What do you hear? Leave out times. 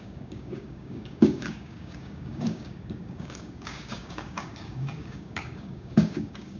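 Paper scraps crinkling and rustling as they are pinched and pressed down onto a stack on a ticket spike, with irregular small clicks and taps scattered throughout.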